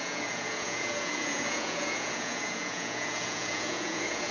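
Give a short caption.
Dyson Cinetic Big Ball Animal + Allergy upright vacuum cleaner running while being pushed back and forth over carpet: a steady rush of air with a high whine.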